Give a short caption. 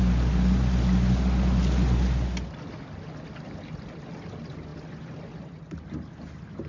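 Boat motor running steadily under way.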